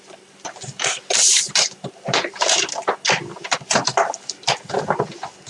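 Paper and plastic cutting plates being handled and slid into place at the entry of a Big Shot die-cutting machine: irregular soft rustles and light clicks.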